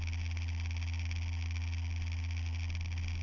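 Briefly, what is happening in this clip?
Motorcycle engine idling.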